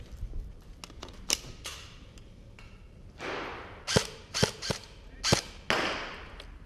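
Airsoft gunfire: a scattering of sharp single cracks, the loudest three coming close together between about three and a half and five and a half seconds in, with two short rushes of hiss among them.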